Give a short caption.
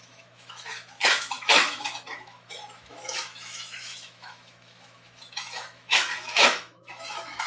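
Trading cards and plastic-wrapped card packs being handled on a table: spells of rustling and sliding.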